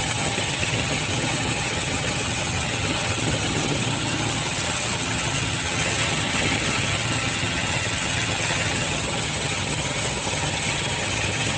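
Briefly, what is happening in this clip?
Inclined belt bag-loading conveyor running steadily, its motor and belt giving a constant mechanical hum and hiss.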